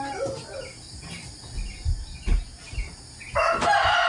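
A rooster crows, one loud, long call that starts about three and a half seconds in. Before it come faint chirping bird calls and a few soft thumps.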